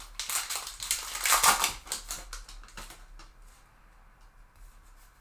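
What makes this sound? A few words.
card pack wrapper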